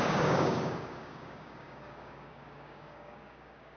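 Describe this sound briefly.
A car passing and driving away.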